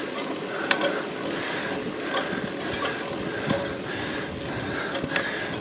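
Road bicycle climbing slowly on wet tarmac: a steady hiss of tyres and drivetrain, with a light repeating sound about twice a second in time with the pedal strokes and a few sharp clicks.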